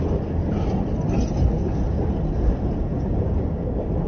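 A long train of empty railway tank wagons rolling slowly past: a steady low rumble of wheels on rail, with a couple of faint knocks.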